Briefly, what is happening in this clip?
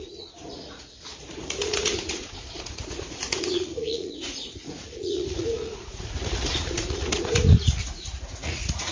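A flock of domestic pigeons cooing over and over, many overlapping calls with no break.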